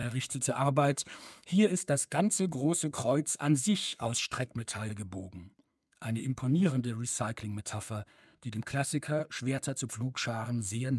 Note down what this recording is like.
Produktion: Deutschlandradio Kultur/Norddeutscher Rundfunk 2009